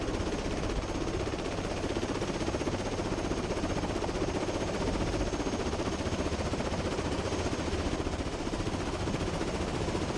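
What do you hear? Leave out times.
Helicopter running on the ground with its main rotor turning, a steady rapid beating of the blades over turbine noise.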